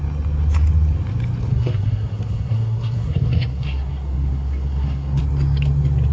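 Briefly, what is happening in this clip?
A person chewing a mouthful of flour-tortilla breakfast wrap, with scattered small wet mouth clicks, over a steady low hum that is the loudest sound throughout.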